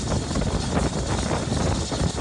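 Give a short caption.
BR Standard Class 4MT 2-6-4T tank locomotive working under steam: a steady train of exhaust beats with hissing steam and the clatter of wheels on rail joints.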